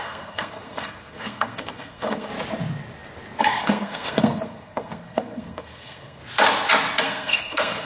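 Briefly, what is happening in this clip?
Irregular light clicks and taps, in small clusters, from fasteners and fibreglass race bodywork being handled and fitted while a motorcycle windscreen is fastened in place.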